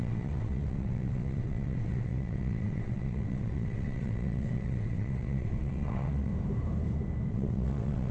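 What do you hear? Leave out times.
Nozomi Tokaido Shinkansen bullet train running at speed, heard inside the passenger car: a steady, dense low rumble with a thin, steady high tone over it.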